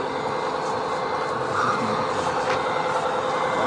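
1/14-scale RC tipper trucks driving slowly over a dirt course: a steady mechanical drone with a constant whine running through it.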